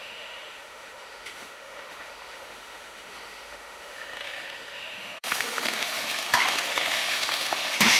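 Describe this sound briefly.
Eggs sizzling in hot oil in a large metal wok, with a metal spatula scraping and clinking against the pan.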